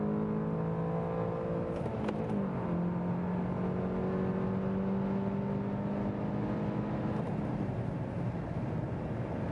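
Volkswagen Golf GTI Clubsport's 2.0-litre turbocharged four-cylinder, heard from inside the cabin under hard acceleration from third gear. The engine note rises, drops with a short click at an upshift about two seconds in, and climbs again in the next gear until the throttle eases around seven and a half seconds in, leaving wind and road noise.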